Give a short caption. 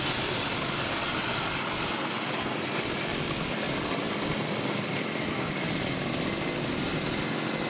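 Vintage motorcycle engines running as several bikes ride slowly past in a parade, a steady, unbroken mix of engine noise.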